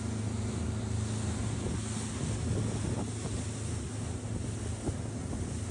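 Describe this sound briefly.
Boat motor running steadily under way, with wind buffeting the microphone and water noise.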